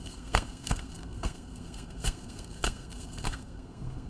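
Tarot deck being shuffled by hand, with about six sharp snaps of the cards at uneven intervals.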